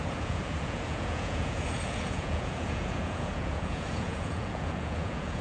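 Steady low rumble and hiss of distant road traffic, unbroken and without any distinct single vehicle.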